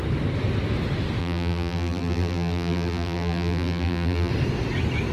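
Steady roar of Niagara Falls: a loud, even rush of falling water, heaviest in the low rumble.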